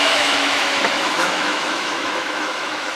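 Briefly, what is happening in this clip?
Seibu 2000 series electric train's last car passing and running away, the rumble of its wheels on the rails fading steadily.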